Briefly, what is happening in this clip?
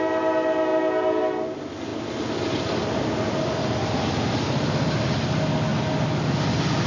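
Norfolk Southern GE AC44C6M locomotive's air horn.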